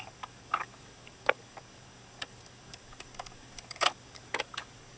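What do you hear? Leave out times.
Scattered clicks and light knocks of plastic trim and a hand tool being handled at a car's rear light cluster.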